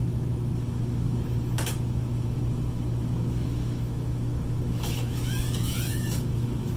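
Steady low mechanical hum. A single click comes about one and a half seconds in, and near the end a scraping rustle of about a second and a half carries squeaky rising and falling notes.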